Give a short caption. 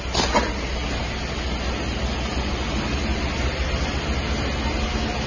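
Fabric cutting and rewinding machine running steadily, its rollers carrying and winding the printed cloth, with a constant low hum.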